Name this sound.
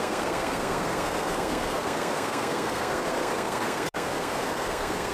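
creek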